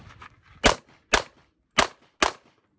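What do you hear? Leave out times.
Six pistol shots fired in three quick pairs.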